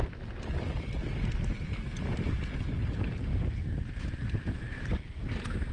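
Wind buffeting the microphone of a mountain bike rider's camera while riding, a steady low rumble mixed with tyre noise over grass and tarmac, with a few sharp clicks and rattles from the bike.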